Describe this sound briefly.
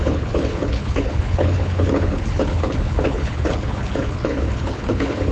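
Steady rain falling on foliage, a dense patter of individual drops.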